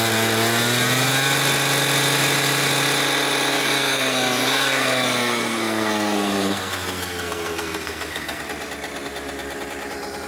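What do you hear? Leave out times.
Suzuki Sepia scooter's 50cc two-stroke engine, fitted with an aftermarket muffler, idling.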